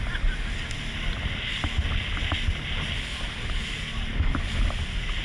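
A small boat under way at sea: steady rushing of water and wind on the microphone with a low rumble. Occasional short knocks, about one a second, are heard as the hull meets the waves.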